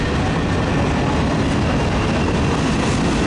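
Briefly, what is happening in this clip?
A long freight train's cars rolling past at close range: a steady, loud rumble and clatter of steel wheels on rail, with faint high-pitched wheel squeal.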